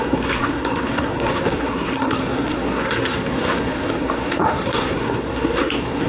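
Eating sounds: small clicks and ticks of a bamboo fork working creamy fettuccine Alfredo onto garlic toast and a plate, with one sharp knock about four and a half seconds in.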